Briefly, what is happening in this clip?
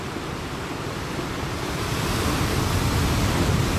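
Sea surf.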